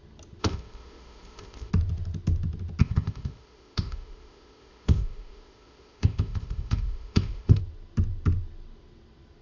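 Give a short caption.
Typing on the Dell KM7120W wireless keyboard.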